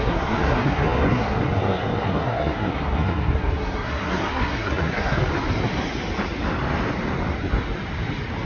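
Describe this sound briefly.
Jet airliner landing.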